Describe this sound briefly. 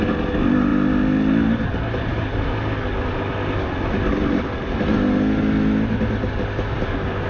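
Enduro dirt bike engine revving up and dropping back in repeated bursts as the throttle is worked.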